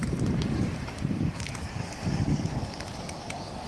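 Wind buffeting a handheld microphone in uneven gusts outdoors on a roof, with a few light footstep scuffs and clicks on asphalt shingles.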